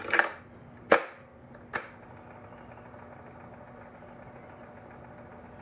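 Cassette tape deck being operated: a run of sharp mechanical clicks and clunks, the loudest about a second in. From about two seconds in there is a steady faint hiss with a low hum, as of tape running.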